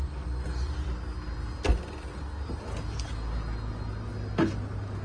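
Steady low mechanical hum of a boat's Mabru SC09VI inverter air-conditioning system and its seawater pump running at full speed. A sharp thump about two seconds in and a lighter knock near five seconds.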